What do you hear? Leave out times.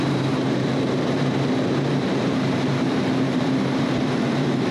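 Steady drone of running commercial refrigeration machinery (compressors and condenser fans).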